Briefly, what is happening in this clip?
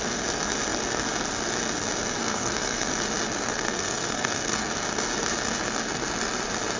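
Flux-core arc welding with a Millermatic 141 wire-feed welder on 3/16-inch steel.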